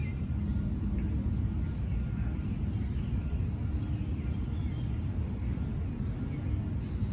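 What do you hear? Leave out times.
Outdoor park ambience: a steady low rumble, with faint small-bird chirps scattered through it.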